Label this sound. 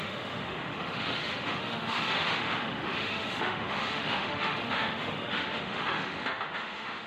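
machine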